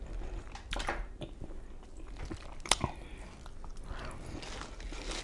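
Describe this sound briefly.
Close-miked mouth sounds of someone eating chicken: chewing with scattered small wet clicks and crackles, and occasional crunches.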